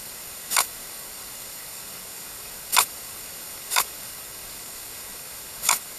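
Four sharp computer mouse clicks over faint background hiss: one about a second in, two a second apart in the middle, and one near the end.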